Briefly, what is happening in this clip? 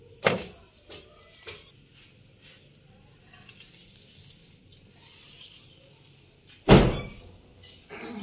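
Scattered knocks and thumps of cooking utensils and an iron tawa being handled at a wood-fired hearth.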